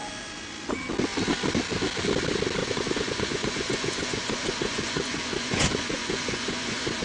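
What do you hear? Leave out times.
3D printer's stepper motors buzzing and whirring in a fast, even rhythm as the print head shuttles back and forth laying down yellow filament lines for a flat support layer.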